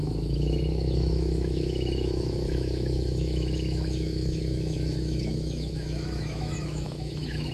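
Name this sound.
boat motor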